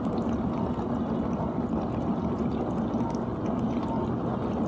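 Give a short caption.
GE dishwasher running mid-cycle: water spraying and sloshing inside the tub, steady, over a constant low hum.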